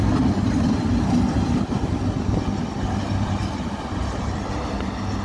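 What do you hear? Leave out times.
ChME3M diesel shunting locomotive moving a train of tank cars past at low speed: wheels clicking over the rail joints.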